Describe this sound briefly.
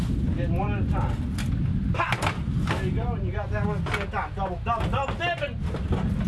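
Hammer blows and wood paneling cracking and breaking apart as the interior of an old camper trailer is torn out, with many sharp knocks through the first two-thirds.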